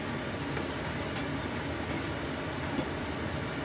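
Steady rushing noise with a ladle being stirred through broth in a steel stockpot, clinking lightly against the pot twice.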